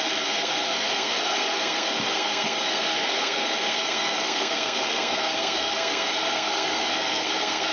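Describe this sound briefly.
Steady rush of air from a blower hose pushed into a turbocharger's compressor inlet.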